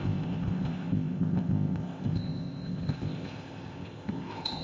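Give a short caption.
Badminton rally.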